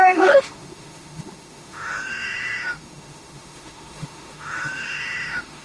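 Cat meowing, played backwards: a loud, short call with sliding pitch at the start, then two longer, steadier meows of about a second each.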